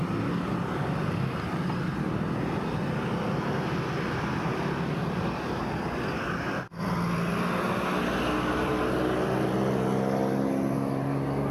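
Steady city traffic noise recorded from a moving bicycle, with motor vehicles running close by. The sound breaks off sharply for an instant about seven seconds in. After that, a nearby vehicle's engine hum rises slowly in pitch as it accelerates.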